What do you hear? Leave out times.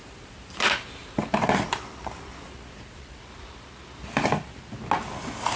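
Cardboard product box being handled and its flaps opened: scattered sharp clicks and short papery scrapes in several small clusters.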